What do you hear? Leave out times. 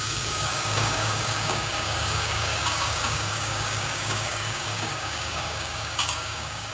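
Automatic lotion pump assembly machine running: a steady machine hum under an even hiss, with scattered sharp clicks from its pneumatic cylinders and parts moving through.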